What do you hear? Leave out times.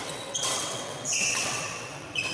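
Badminton rally: rackets striking the shuttlecock in a quick run of sharp hits, with court shoes squeaking briefly on the floor between strokes. The hits ring out in the hall.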